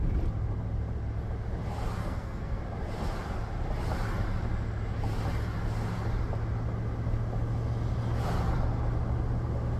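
Steady road noise inside a moving pickup truck's cabin: engine and tyre hum, with a few brief whooshes over the top.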